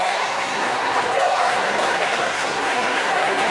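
Crowd applauding steadily, with voices calling out over the clapping.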